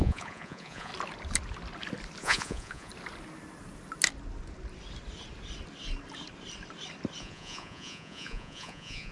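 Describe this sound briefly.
Shallow sea water sloshing around a wading angler.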